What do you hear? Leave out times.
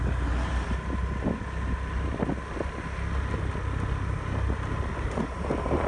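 Scooter engine running under way, heard from the bike itself, with wind rushing and crackling over the microphone and a steady high whine throughout.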